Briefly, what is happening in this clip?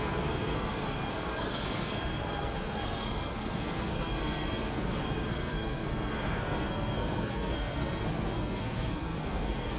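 Antonov An-225 Mriya's six turbofan engines at climb power as the aircraft climbs away.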